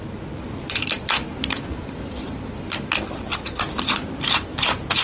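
Omega Constellation's steel caseback being fitted onto the watch case by hand: a run of sharp metal clicks and light scrapes, a few at first, then coming quickly over the last two and a half seconds.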